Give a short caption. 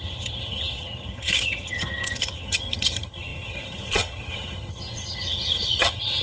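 A knife cutting a raw onion on a plastic lid used as a cutting board.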